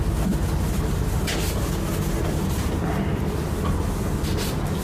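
Whiteboard eraser wiping across a whiteboard: a few faint, brief soft swishes.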